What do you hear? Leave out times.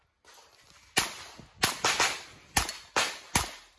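Revolver shots fired in rapid strings.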